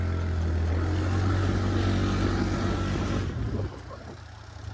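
Motor-vehicle engine running loud and steady, then dropping away sharply about three and a half seconds in.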